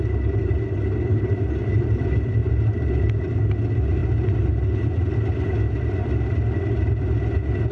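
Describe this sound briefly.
Combine harvester heard close up at its header while cutting grain: a steady, loud machine drone with a thin, unchanging whine on top.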